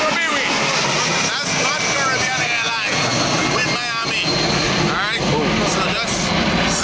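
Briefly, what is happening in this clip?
Several men talking and calling out loudly and excitedly over a steady hum of vehicle traffic.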